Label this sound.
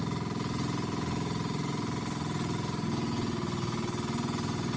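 boat engine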